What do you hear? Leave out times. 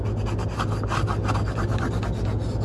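A bone folder rubbing and burnishing a glued paper card down onto a journal page to make it stick, a steady dry scratching of the tool over paper.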